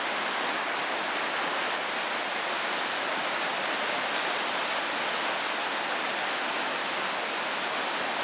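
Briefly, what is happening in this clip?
River rapids rushing: fast whitewater pouring over rocks in a steady, loud rush, with slight shifts in tone a few times.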